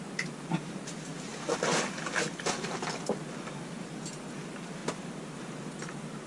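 Scuffs, slaps and knocks of a freshly caught lake whitefish being grabbed and lifted off the snowy ice, busiest in the middle, over a faint steady hiss.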